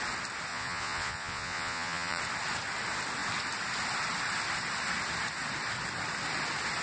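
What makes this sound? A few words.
rain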